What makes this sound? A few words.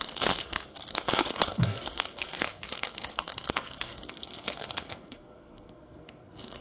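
card pack wrapper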